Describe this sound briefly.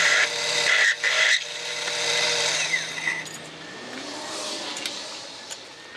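Excello vertical milling machine running with its milling cutter cutting into a metal plate: a steady machine hum.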